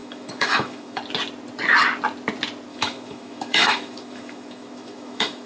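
A spoon knocking and scraping against a glass bowl as chicken pieces are stirred into a thick yogurt-and-herb marinade: irregular clinks with short wet smears between them, the loudest knock about three and a half seconds in.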